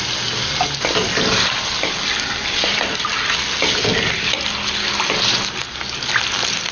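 Chicken pieces stirred with a wooden spatula in an iron karahi of oil: a steady, gentle sizzle, with scattered knocks and scrapes of the spatula against the pan. The oil was cold when the chicken went in and is only now heating.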